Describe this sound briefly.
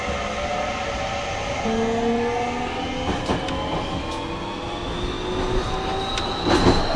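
Seibu 30000 series EMU's Hitachi two-level IGBT VVVF inverter whining as the train accelerates away from a stop, several tones rising steadily in pitch.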